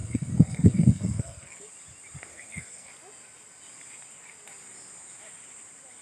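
Steady high-pitched drone of insects in a dry field. For the first second and a half, loud irregular low buffeting on the microphone drowns it out.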